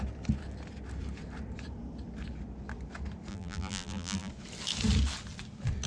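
Hands fitting a plastic air-cleaner housing and carburetor onto a Honda GCV190 engine and hand-starting its bolts: rubbing and small clicks, a short rushing noise a little past the middle, and a couple of dull thumps near the end.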